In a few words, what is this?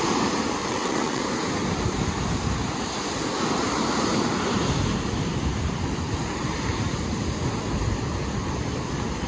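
ocean waves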